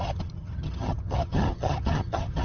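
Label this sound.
hand saw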